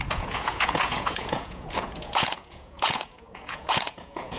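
Airsoft replica firing single shots: three sharp cracks about two-thirds of a second to a second apart, with fainter clicks in between. The shots are test-firing on a shooting range to check the hop-up.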